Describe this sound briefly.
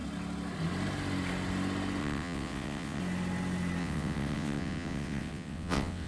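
A small hatchback's engine running steadily at idle.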